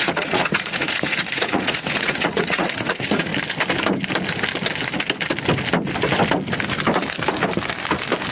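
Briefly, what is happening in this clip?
Hail hitting a car and the road: a dense, continuous clatter of many small impacts.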